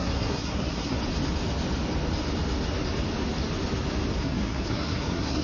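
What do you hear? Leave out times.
Double-rake goods train of loaded open wagons rolling past at steady speed: a continuous rumble and rattle of wagon wheels on the rails, even throughout.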